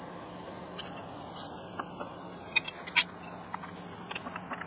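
Scattered metallic clicks and taps from a lever-operated toe jack being worked under the base of a surface grinder to level it, with one sharp knock about three seconds in and a quick run of small ticks near the end. A steady low hum runs underneath.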